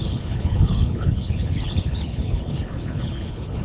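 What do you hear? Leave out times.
Many small birds chirping and calling over a steady low background rumble.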